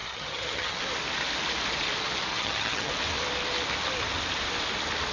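A steady rushing hiss of background noise, fading in over the first second and cutting off abruptly near the end, with a faint thin wavering whistle underneath.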